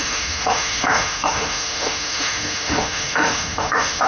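Chopped onions and tomatoes sizzling in hot oil in a kadai while being stirred with a wooden spatula, which scrapes and knocks against the pan several times over a steady sizzle.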